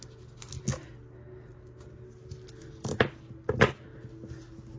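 Large faux pearl beads clicking and clacking against each other as a necklace is handled, in a few separate bursts, the loudest about three to four seconds in.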